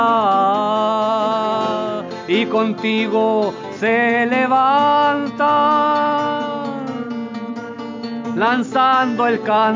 Subida Ecuador, Valparaiso, Chile - Singing during a funeral, during wake of Jorge Montiel (Valparaiso, Chile)
During the wake of the death Jorge Montiel, Manuel Sánchez Payador sing to his memory, improvising in "décimas".
Voices of the people around in background.
Recorded in Valparaiso, Chile, during a residency at Festival Tsonami 2015.
Recorded by a MS Setup Schoeps CCM41+CCM8
In a Cinela Leonard Windscreen
Sound Devices 302 Mixer and Zoom H1 Recorder
Sound Reference: 151121ZOOM0015